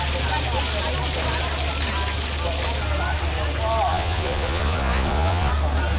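Oil sizzling on a large flat griddle of frying hoy tod (crispy shellfish omelettes), over a steady low rumble, with a crowd chattering in the background.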